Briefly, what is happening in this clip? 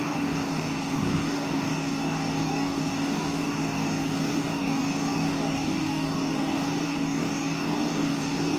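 JCB backhoe loader's diesel engine running steadily while the backhoe arm works.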